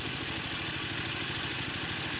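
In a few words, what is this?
power tiller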